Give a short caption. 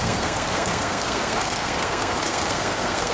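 Steady rain, an even hiss with fine patter of drops.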